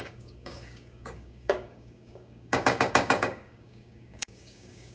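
A slotted plastic spatula knocking against a nonstick skillet of sautéed onions and tomatoes: a few single knocks, then a quick run of about six strikes about three seconds in, and one sharp click near the end, over a low steady hum.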